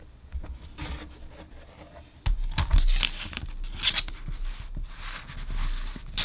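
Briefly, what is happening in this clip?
A vinyl LP being handled with its paper inner sleeve and cardboard jackets.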